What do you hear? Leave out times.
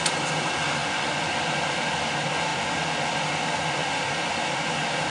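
Steady machine hum and hiss.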